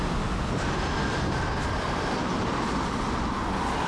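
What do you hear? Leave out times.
City street traffic: motor vehicles running and passing in a steady low rumble.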